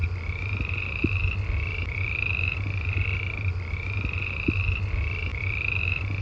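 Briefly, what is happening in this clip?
Frogs and crickets calling at night: one call repeated steadily, each rising slightly in pitch, over a low steady rumble.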